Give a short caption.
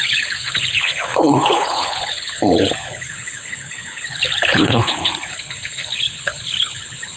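Small birds chirping.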